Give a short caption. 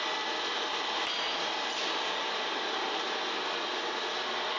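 Steady background hiss.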